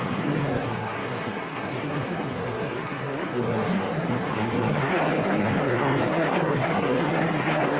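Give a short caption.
Cumbre Vieja volcano erupting.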